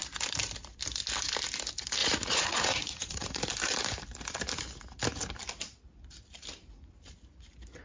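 Foil wrapper of a trading-card pack being torn open and crinkled by hand: a dense crackling tear, loudest two to four seconds in, dying away about five seconds in.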